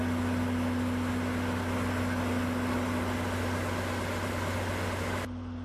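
DE10 diesel-hydraulic locomotive's V12 diesel engine idling, a steady low hum. A loud rushing noise over it cuts off suddenly about five seconds in.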